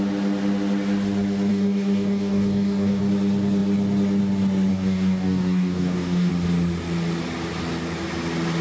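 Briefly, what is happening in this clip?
Seaplane's propeller engines droning steadily, heard inside the cockpit.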